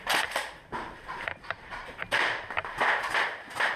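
An irregular string of sharp knocks and clacks with rustling between them, about ten in four seconds, and a longer rustle a little past two seconds in.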